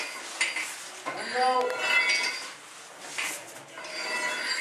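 Metal hand tools, a firefighter's axe and a forcible-entry bar, scraping and clinking on a concrete floor as firefighters in full gear crawl over it, in irregular clatters, with a short wavering tone about one and a half seconds in.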